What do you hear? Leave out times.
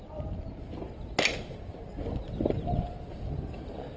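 Airsoft guns firing.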